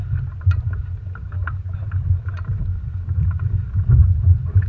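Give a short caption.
Wind buffeting the microphone of a small sailing dinghy's mast camera as the dinghy capsizes.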